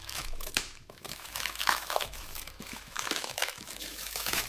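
Black plastic parcel wrapping crinkling and rustling in irregular bursts as it is cut and pulled open, with a few sharper crackles.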